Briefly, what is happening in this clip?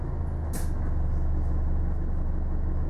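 Bus heard from inside the passenger saloon: a steady low drone of the engine and drivetrain while under way.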